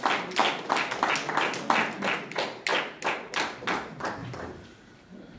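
Small audience applauding, with distinct hand claps about three a second that fade out about four and a half seconds in.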